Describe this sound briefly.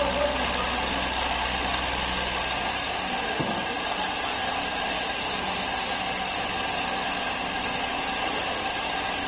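Steady noise of running machinery on an industrial basket fryer line.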